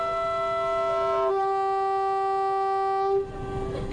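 Locomotive air horn sounding one long blast as the train departs. It is a chord of several tones that changes to a different chord about one and a half seconds in and cuts off sharply near the end.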